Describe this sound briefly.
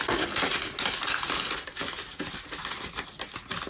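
Paper banknotes and clear plastic binder sleeves being handled, a faint irregular crinkling and rustling with small clicks.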